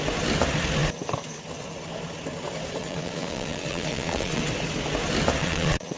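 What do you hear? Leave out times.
Battery-powered ride-on toy Jeep driving: its electric drive motors and gearboxes whirring with a steady low hum, plastic wheels rolling over asphalt.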